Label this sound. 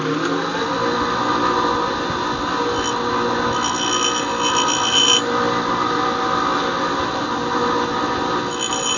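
bench grinder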